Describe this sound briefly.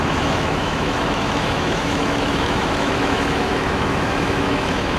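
Ilyushin Il-96's four PS-90A turbofan engines running at taxi power.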